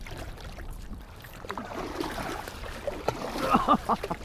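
Small waves lapping and splashing against a kayak's hull. In the second half, indistinct voices talk over it.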